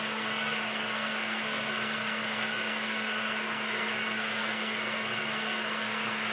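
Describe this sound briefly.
Vertical milling machine spindle running at a constant speed with a small center drill spotting hole positions in a metal bar.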